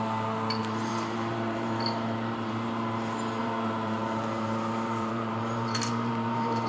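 Adult domestic cat growling, a low, steady, unbroken rumble, rising in pitch into a short yowl near the end: a warning to an unfamiliar kitten.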